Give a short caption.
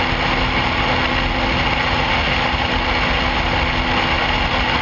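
Motorcycle engine running at a steady cruising speed, its pitch unchanging, under a heavy rush of wind noise on the microphone.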